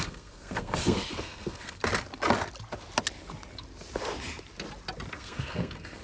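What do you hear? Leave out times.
Irregular knocks and clatter of fishing tackle being handled in an aluminium boat.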